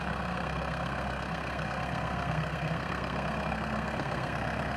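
Diesel engines of two tractors, a Belarus 510 and a Massey Ferguson 385, running steadily while hitched back to back for a tug-of-war pull.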